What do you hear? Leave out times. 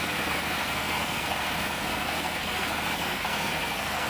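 Engine-driven band sawmill running steadily, the engine knocking evenly under a whir of machinery.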